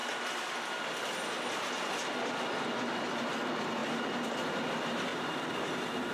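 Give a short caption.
Knoxville Locomotive Works switcher locomotive running as it moves a cut of boxcars at low speed, with the steel wheels rolling and clacking over the rail joints.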